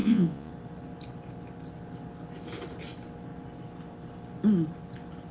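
Person eating boiled crawfish dipped in sauce: a brief wet slurp about two and a half seconds in, with two short hummed "mm"s, one at the start and one near the end.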